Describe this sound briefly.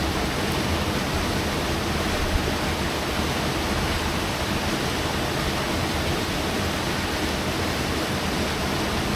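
Whitewater rapids of a mountain river rushing steadily through a channel of smooth rock, an even, unbroken wash of water noise.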